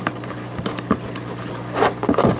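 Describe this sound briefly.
Cat's paws tapping, batting and scraping on a cardboard box as a toy mouse is pushed up and down through holes in its lid.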